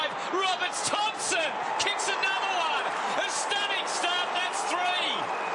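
Stadium crowd cheering a goal, with many overlapping shouts rising and falling over a steady roar.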